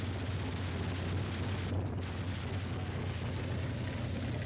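Nitrous purge on a Ford drag car hissing steadily as a white jet of nitrous vents beside the hood scoop, over the engine idling. The hiss breaks off briefly about two seconds in.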